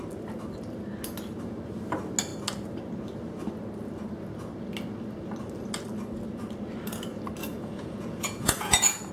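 Metal spoon tapping and scraping against a plastic triangle kimbap mould as rice is packed in: scattered light clicks, with a louder run of clinks near the end.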